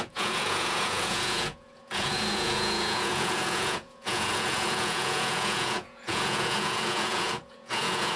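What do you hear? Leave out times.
Power drill boring a hole through OSB sheathing and a 2x4 stud.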